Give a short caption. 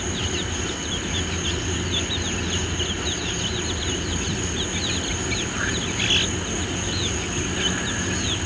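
Steady high-pitched insect chorus, with many faint short chirps scattered through it and a low hum that comes and goes.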